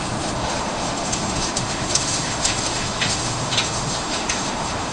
Utena, Lithuania, tiny ice
wind and waves are playing with tiny ice on the lake